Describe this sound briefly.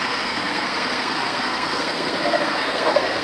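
LET Z-37 Čmelák agricultural aircraft's nine-cylinder radial engine running as it flies past.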